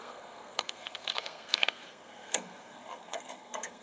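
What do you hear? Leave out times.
Irregular clicks and clunks of an EMD diesel locomotive's cab control handles and levers being worked by hand, with the engine shut down.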